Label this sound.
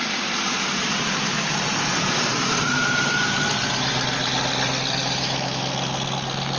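car engine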